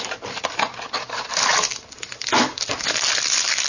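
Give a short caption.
Cardboard trading-card hanger box torn open by hand and the cards pulled out of it.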